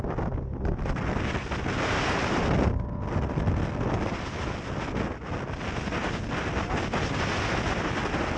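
Wind buffeting the microphone in a loud, steady rush. There is a short break about two and a half seconds in, and the sound cuts off abruptly at the end.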